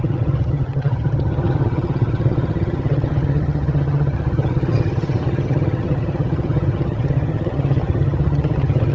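Small motorcycle engine running steadily under way, a fast, even pulse that holds through the whole stretch.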